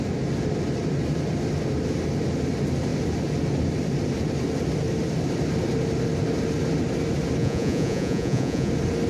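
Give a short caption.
Steady road and engine noise of a vehicle cruising at highway speed, heard from inside the cab.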